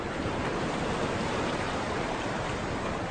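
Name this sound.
ocean sound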